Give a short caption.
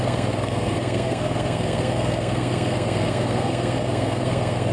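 Hovercraft engine and fan running steadily at cruising speed, with air rushing past.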